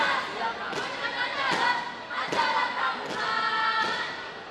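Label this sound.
group chant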